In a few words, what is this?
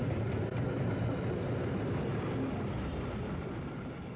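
train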